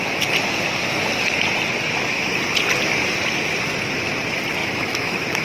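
Bare feet wading through shallow floodwater over grass and mud, with several short, sharp splashes over a steady background hiss.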